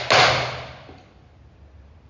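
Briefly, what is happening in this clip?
Hammer striking a chisel driven into a wooden board: sharp, slightly ringing strikes in quick groups of two to four.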